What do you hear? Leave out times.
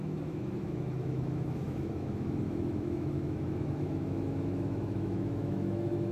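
Cummins ISBe six-cylinder diesel of a rear-engined Materfer BU1115LE city bus pulling under way, heard from inside the passenger cabin; the engine note climbs and drops back a couple of times as the Allison six-speed automatic gearbox changes up.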